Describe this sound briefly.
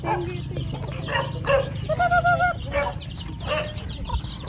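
Chickens clucking.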